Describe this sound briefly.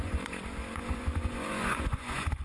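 Motocross bike engine revving up and falling back again and again as it is ridden hard around a dirt track, with wind buffeting and knocking on a helmet-mounted microphone.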